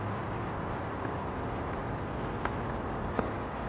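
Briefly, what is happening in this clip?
Insects chirping in a high, repeatedly pulsing band over a steady background rush of outdoor noise, with a few faint clicks.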